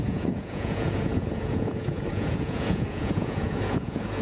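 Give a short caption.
New Holland T7060 tractor's six-cylinder diesel engine running as the tractor drives up to and over the ground-level microphone.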